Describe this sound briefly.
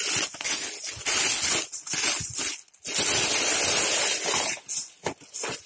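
Plastic packaging crinkling and rustling in loud, irregular bursts as a plastic mailer bag is cut open with scissors and the clear plastic wrap is handled and pulled off a thermal delivery bag.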